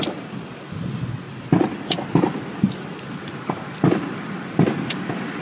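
Disposable flint lighter being struck again and again, the thumb wheel giving a sharp click about every second without the flame catching.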